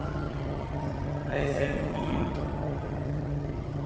berlin: friedelstraße - the city, the country & me: late night passers by
the city, the country & me: september 10, 2011
Berlin, Germany